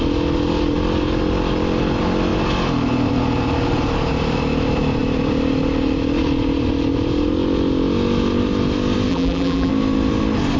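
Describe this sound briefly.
A vehicle engine running continuously, its pitch shifting up and down a little several times as the speed changes.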